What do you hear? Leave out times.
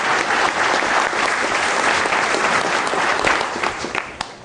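Audience applauding.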